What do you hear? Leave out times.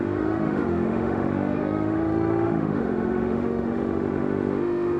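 Pit bike's small single-cylinder engine idling.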